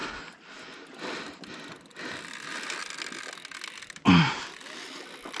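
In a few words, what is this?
fishing reel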